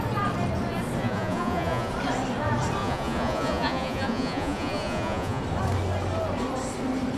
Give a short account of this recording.
sounds from one of the alleys in busy Ginza district, lots of people around, restaurants and bars as well as pachinko parlors are full, streets vibrant with night life.